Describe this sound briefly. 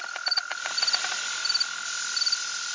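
Outdoor animal ambience.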